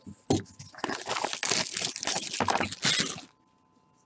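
Plastic wrap being torn and crinkled off a sealed trading card box: a sharp crack about half a second in, then dense crinkling for about two and a half seconds that stops suddenly.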